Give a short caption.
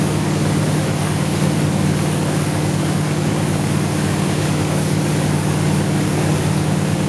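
A wake boat's engine running at a steady, even hum, over a constant rushing hiss of wake water and wind.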